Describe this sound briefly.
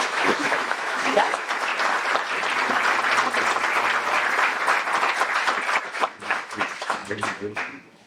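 Audience applauding, many hands clapping together.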